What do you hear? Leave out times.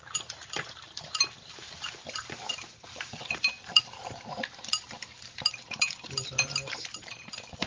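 Boston terrier eating a sticky yogurt, peanut-butter and honey mix from a ceramic bowl: steady wet licking and lapping with many quick, irregular clicks.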